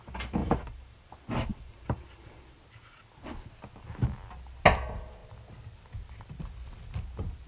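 Split firewood kindling being set into a wood stove's firebox: a run of wooden knocks and clatters as pieces land on the wood and the stove, the loudest about five seconds in with a brief ring.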